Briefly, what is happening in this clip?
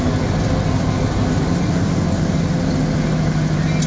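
Freight train passing close by: a loud, steady rumble of wheels and cars.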